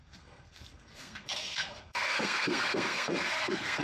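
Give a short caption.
Aluminium straightedge scraping and knocking lightly against a large wall tile.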